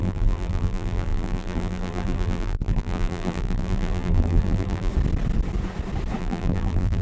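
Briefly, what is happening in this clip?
Heavy wind buffeting on a microphone held out of the window of a moving steam-hauled train, over the train's running noise.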